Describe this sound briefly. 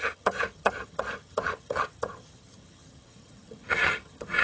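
Scratch-off lottery ticket being scratched.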